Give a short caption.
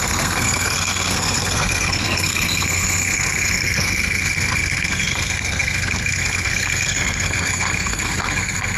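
Wet spring outdoor ambience.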